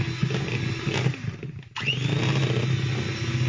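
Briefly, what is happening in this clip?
Electric hand mixer running with its beaters in thick cake batter.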